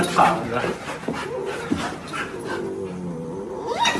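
Puppies at play making low, drawn-out vocal sounds.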